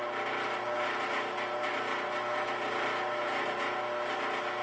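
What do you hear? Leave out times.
Benchtop drill press running steadily, its motor giving a constant hum, while two small holes are drilled into a level gauge (inclinometer) set on wood blocks.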